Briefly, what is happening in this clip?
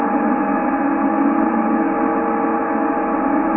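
Steady droning hum made of several held tones, confined to a narrow band like a radio's audio.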